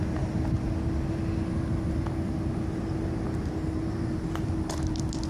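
Steady drone of a nearby motor vehicle's engine, a low rumble with a held hum, with a few light clicks near the end.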